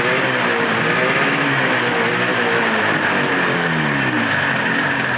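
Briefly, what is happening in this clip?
1973 Arctic Cat Panther 440 snowmobile's two-stroke engine running loudly on its first start after restoration, its speed rising and falling unevenly.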